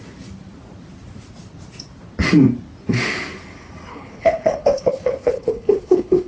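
A man laughing without words. There is a short falling vocal sound about two and a half seconds in, then a breath, then a giggle of quick short bursts, about five a second, dropping steadily in pitch.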